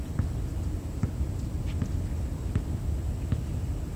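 A basketball being dribbled, a sharp bounce about every three-quarters of a second, over a steady low rumble.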